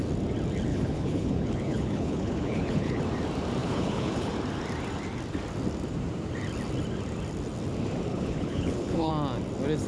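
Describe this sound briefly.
Ocean surf washing in and breaking on a sandy beach.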